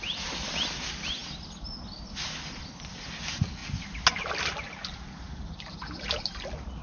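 Hooked common carp splashing at the surface while being played on a pole, in several short bursts of splashing with a couple of sharp knocks near the middle. Birds chirp briefly early on.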